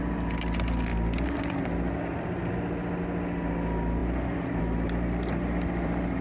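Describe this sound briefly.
Backhoe's diesel engine running.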